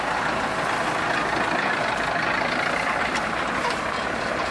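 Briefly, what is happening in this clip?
Diesel engines of a combine harvester and a farm tractor running steadily at a grain trailer, slowly growing fainter.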